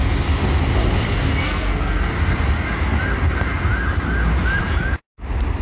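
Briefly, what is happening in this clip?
Steady low rumble with wind noise on the microphone.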